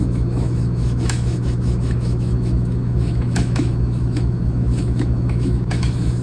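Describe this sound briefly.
A cloth rubbing and wiping over the skin of a carved pumpkin: soft, irregular rustles and small scrapes over a steady low hum.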